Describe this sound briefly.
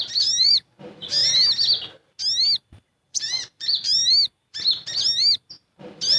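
Bird-lure recording of agitated sunbird calling, from brown-throated and olive-backed sunbirds: quick runs of high, thin, arching chirps repeated many times over, broken by short pauses.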